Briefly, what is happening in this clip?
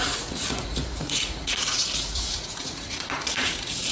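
A sheet of white A4 paper being folded and creased by hand: irregular rustling and scraping with many short, crisp strokes as the folds are pressed flat.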